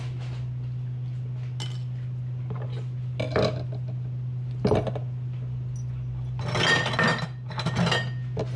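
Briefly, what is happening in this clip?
Vegetable peeler scraping down a carrot in repeated strokes over a wooden cutting board, with a few sharp knocks on the board. A steady low hum runs underneath.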